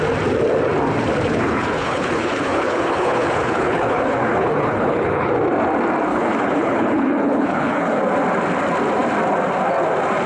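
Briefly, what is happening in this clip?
F-16 fighter jet's Pratt & Whitney F100 turbofan engine running loud and steady through a display pass.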